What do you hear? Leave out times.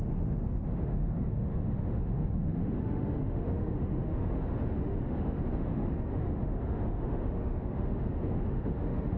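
Steady low rumble of wind buffeting a handheld action camera's microphone in flight under a tandem paraglider, with no engine or voices.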